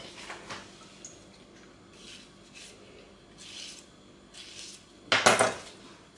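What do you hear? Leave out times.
Kitchen clatter of a knife against cookware while pear slices are cut and laid onto cake batter in a metal baking tin.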